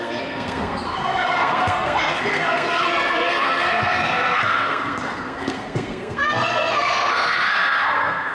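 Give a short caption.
Indoor football in a large sports hall: children's voices shouting and calling over the play in loud spells, with the thuds of the ball being kicked and bouncing on the hall floor.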